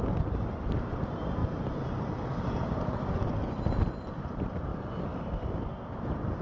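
Steady city traffic and road noise heard from a moving vehicle: a loud, continuous rumble.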